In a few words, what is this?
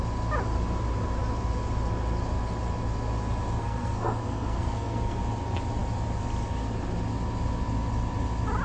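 puppy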